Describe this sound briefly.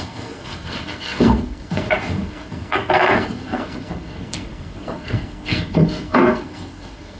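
Irregular knocks and clatters of flat-pack particleboard shelving being handled and fitted together, about nine separate bumps.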